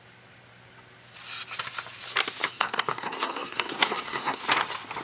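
Sketchbook paper pages being handled and turned: rustling and crinkling with many quick crackles, starting about one and a half seconds in after a quiet start.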